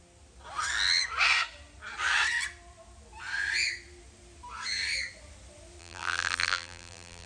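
Macaws squawking: a series of about six loud, harsh calls, one every second or so, starting about half a second in.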